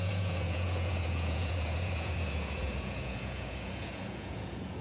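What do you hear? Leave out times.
2003 New Flyer C40LFR natural-gas transit bus driving past and away.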